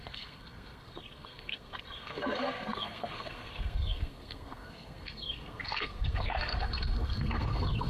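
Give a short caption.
Paddle strokes splashing and dripping as a small canoe is paddled across still water, with short high falling chirps throughout.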